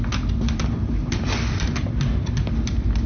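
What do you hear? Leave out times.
A dog walking about, her steps making irregular light clicks and ticks.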